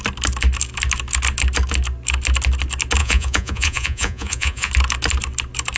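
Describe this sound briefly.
Computer keyboard typing: rapid, continuous keystrokes with a couple of brief pauses, over a low steady hum.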